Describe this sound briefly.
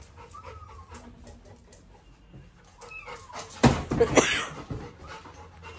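Labrador retriever panting as it moves about.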